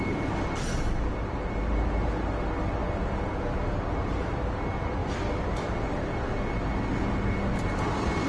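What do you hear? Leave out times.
Loud, steady din of a Capesize cargo ship's engine-room machinery running, with a constant high whine through it.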